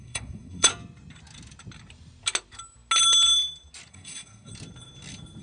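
Ratchet and 18 mm socket working a rear brake caliper bolt loose from below: scattered sharp clicks, then a loud metallic clink that rings briefly about three seconds in, followed by quicker ratchet clicking.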